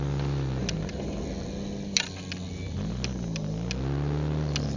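Demolition derby car's engine revving up and dropping back twice, heard from inside the car, with scattered sharp clanks and rattles, one louder knock about two seconds in.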